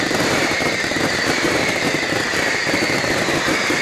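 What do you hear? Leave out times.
Dense fireworks barrage: a continuous crackle of bursting stars and bangs over a steady shrill whistle.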